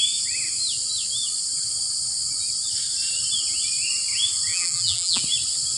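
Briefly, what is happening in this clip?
Many small birds chirping in short, scattered calls over a steady, high-pitched insect drone.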